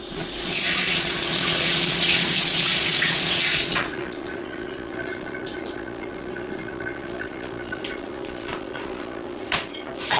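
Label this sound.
water tap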